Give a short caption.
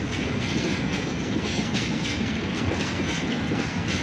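Freight train's boxcars and grain hopper cars rolling past, a loud, steady rumble with the wheels clicking continually over the rail joints.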